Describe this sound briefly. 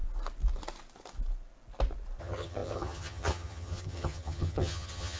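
Plastic shrink wrap being torn and peeled off a cardboard trading-card box, in short irregular rips with crinkling and rubbing of the film against the box.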